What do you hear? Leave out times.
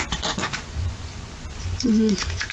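Scattered light clicks and small rustles of cosmetic packaging being opened and handled, over a low steady hum.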